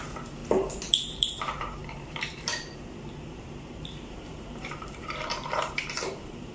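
Plastic wiring-harness connectors and wire bundles on the back of a car navigation head unit clicking and clattering as they are handled, in two bursts of short sharp clicks.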